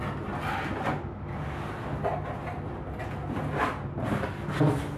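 Cardboard box and straw-like packing fill being handled: rustling and scraping as the box is slid across a table, with a sharp knock near the end.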